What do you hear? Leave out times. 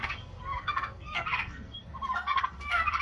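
Domestic turkeys gobbling over and over, one rattling call after another with barely a pause.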